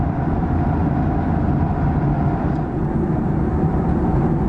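Cabin noise of a Boeing 737 in cruise, heard at a window seat beside the jet engine: a steady, even roar of engine and rushing air.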